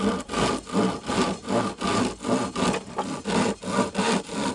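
Hand-sawing a small branch with a coarse reciprocating-saw blade set in a homemade tube handle. The saw makes quick, even push-pull strokes, about three a second, and the blade cuts through the wood easily.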